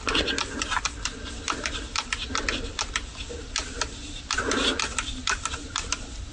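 Light, irregular clicks and ticks of a sanding drum being fitted and the metal mini keyless chuck on a cordless rotary tool being turned and tightened by hand; the motor is off.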